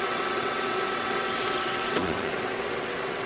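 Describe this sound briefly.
KTAS 4060 beam straightening machine running as a welded H-beam feeds through its straightening rollers: a steady mechanical hum with a constant whine and several higher whines.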